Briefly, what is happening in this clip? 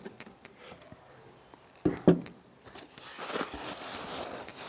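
Handling noises of radio gear and a cardboard box on a wooden table: scuffs and a few sharp knocks.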